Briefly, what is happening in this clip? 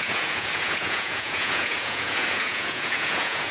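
Power loom running at speed: a steady, fast rhythmic mechanical clatter of the weaving mechanism that never pauses.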